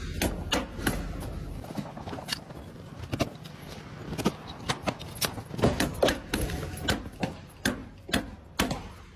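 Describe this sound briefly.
Hammer tacker being swung to drive staples through roofing membrane into timber, a series of sharp snapping strikes in quick runs.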